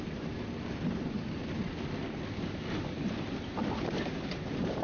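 Cabin noise of a van driving on a rough dirt road: a loud, steady rumble of engine and tyres, with a few louder bumps near the end.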